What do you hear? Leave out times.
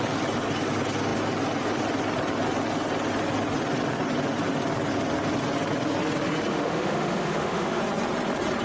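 HAL Dhruv twin-turboshaft helicopter hovering low overhead.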